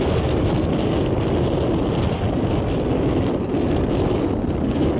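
Wind blowing across the microphone: a steady low rumbling noise with no let-up.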